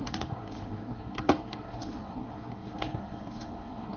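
Rigid plastic top-loader card holders clicking against each other as a stack of trading cards is sorted by hand: a few scattered sharp clicks, the loudest about one and a half seconds in.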